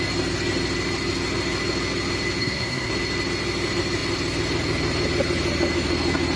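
Rebuilt Caterpillar C9.3 inline-six diesel engine running steadily on a test stand, a fast even rumble with a steady high whine over it, on its test run after the rebuild.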